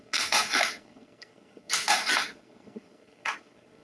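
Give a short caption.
Mother cat and her nursing kittens rustling and scratching on a fleece bed.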